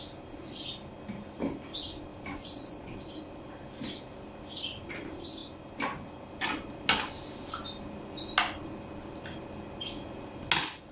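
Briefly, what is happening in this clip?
Metal spoons and trays clinking now and then.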